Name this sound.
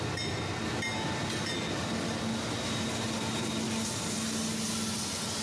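freight train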